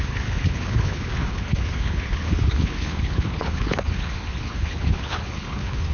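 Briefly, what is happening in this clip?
Outdoor wind rumbling on a handheld phone microphone, uneven and strongest in the low end, with a few sharp clicks of handling.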